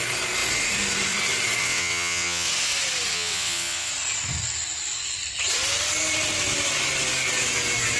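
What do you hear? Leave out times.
Angle grinder with a thin cutting disc cutting through the steel shell of an air-conditioner compressor, a steady loud grinding whine whose pitch wavers as the disc bites.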